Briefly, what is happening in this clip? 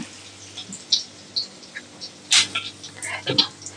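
Mustard seeds, curry leaves and green chillies spluttering in hot oil in a kadai.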